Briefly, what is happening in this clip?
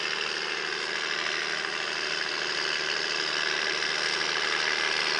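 Massey Ferguson 8480 tractor's straight-piped six-cylinder diesel running hard under load while pulling a six-furrow mounted plough, a loud steady drone whose pitch drifts slowly.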